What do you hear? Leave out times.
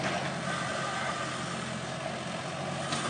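Hyundai wheeled excavator's diesel engine running steadily under load as it digs, with a couple of short knocks from the bucket working the soil.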